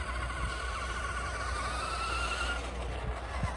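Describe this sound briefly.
Radio Shack 4X4 Off Roader RC truck driving on asphalt, its battery-powered electric motor and gears whining, the pitch rising and falling as it speeds up and slows.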